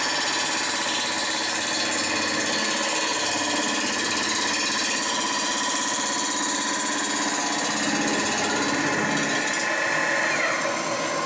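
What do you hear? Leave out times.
A milling machine's surfacing cutter taking a cut across the face of a Ford Model A cast-iron cylinder head to flatten the warped surface.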